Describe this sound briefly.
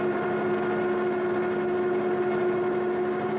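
Milling machine running at steady speed with a large face-mill cutter spinning, taking a skim cut of about ten thousandths across a cast-iron exhaust manifold's mounting flange to flatten the warped surface. A steady machine hum with several steady tones.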